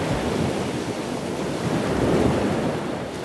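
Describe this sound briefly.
Ocean surf: waves washing in and drawing back.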